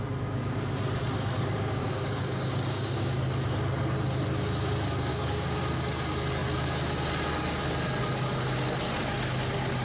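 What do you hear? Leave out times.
BNSF freight train's diesel locomotives approaching with a steady low engine drone.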